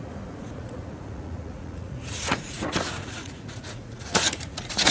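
Sheets of printed paper rustling as they are leafed through, in several brief rustles over the second half, over a low steady hum.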